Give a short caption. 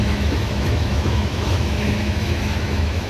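Loaded coal hopper cars rolling past: a steady rumble of steel wheels on the rails with a low hum, continuing without change.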